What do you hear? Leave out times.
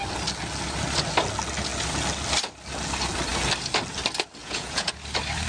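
Tractor engine running under load as a pull-type small square baler works, its plunger and drive mechanism giving a steady run of knocks and clatter.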